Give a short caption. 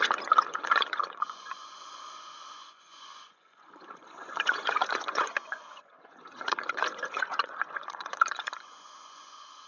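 Scuba diver breathing through a regulator underwater.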